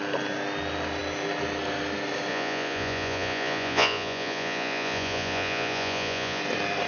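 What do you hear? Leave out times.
Anex electric beater switching on at low speed and running steadily, creaming butter and powdered sugar in a bowl.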